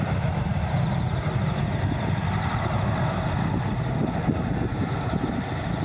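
Embraer 175 jet's twin GE CF34-8E turbofans at takeoff thrust, a steady low rumble as the airliner accelerates down the runway.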